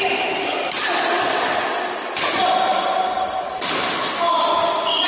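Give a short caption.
A woman speaking close to the microphone.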